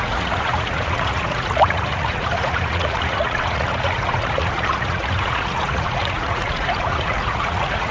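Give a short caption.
Creek water running steadily, an even rushing noise.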